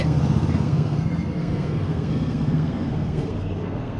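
A steady low background hum and rumble that slowly fades, with a brief breathy hiss right at the start.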